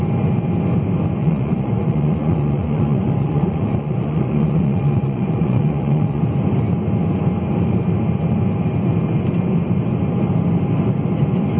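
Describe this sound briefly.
Cabin noise of an Embraer 190 airliner climbing after takeoff: the steady drone of its GE CF34-10E turbofan engines and the rush of air past the fuselage, with a faint steady high whine on top.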